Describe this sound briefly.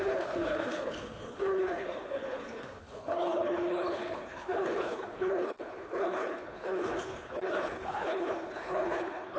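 Basketball dribbling on a hardwood gym floor, under many voices of team supporters chanting in unison in a steady, repeating rhythm in a large gymnasium.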